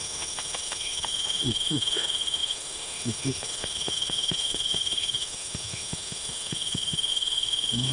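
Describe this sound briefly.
Insects trilling steadily: a constant high whine.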